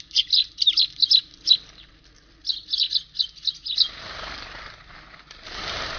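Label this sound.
songbird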